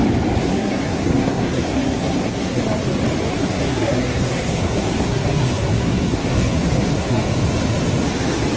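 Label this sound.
ocean waves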